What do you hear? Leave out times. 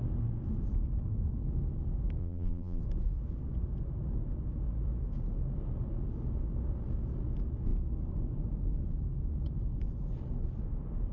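Steady low rumble of a car on the road, engine and tyre noise with no change in pace, with faint scattered ticks above it.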